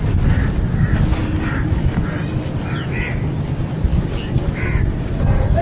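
A crow cawing in a run of about ten short calls, ending about four and a half seconds in, over a low rumbling noise.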